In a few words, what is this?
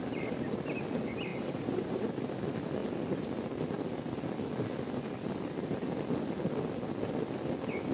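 rain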